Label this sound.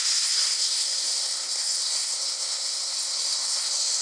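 welding arc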